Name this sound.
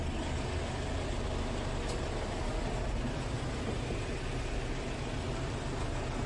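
truck engine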